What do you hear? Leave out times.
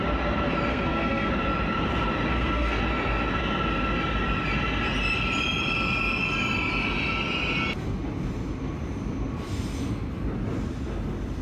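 Subway train running into an underground station, a steady high wheel squeal over the rumble of the cars.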